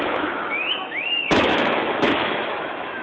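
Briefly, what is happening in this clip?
Aerial fireworks shells bursting overhead.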